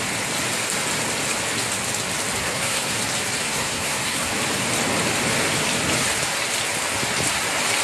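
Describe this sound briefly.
Heavy, steady hurricane downpour hissing on the ground and foliage.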